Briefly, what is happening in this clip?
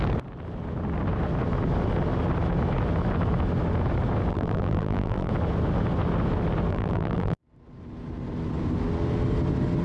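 Outboard motor driving a small speedboat at speed: a steady engine drone under rushing wind and water noise.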